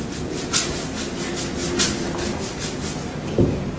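Soft scattered rustles and clicks over a faint steady hum, with one low thump about three and a half seconds in.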